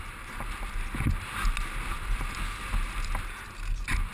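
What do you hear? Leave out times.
Mountain bike rolling fast downhill over dirt and wooden ladder bridges: steady tyre and drivetrain noise with the bike rattling, broken by scattered sharp knocks from bumps and drops.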